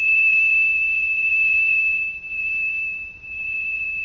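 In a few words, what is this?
bell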